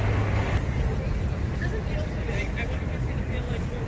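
Outdoor street ambience: a steady low rumble with faint, indistinct voices of people nearby.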